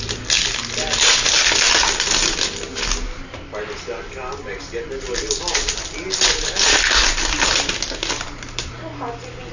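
Foil trading-card packs crinkling as they are flipped through and sorted by hand, in two bouts: about half a second in and again around six seconds in.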